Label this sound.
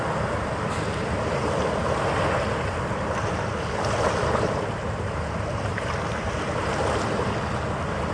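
wind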